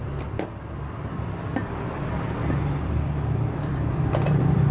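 A few sharp metallic clinks from parts and tools being handled, over a steady low engine rumble that grows louder near the end.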